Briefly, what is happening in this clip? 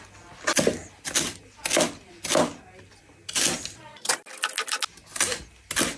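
Chef's knife slicing peppers on a plastic cutting board.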